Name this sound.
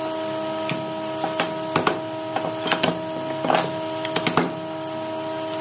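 mallet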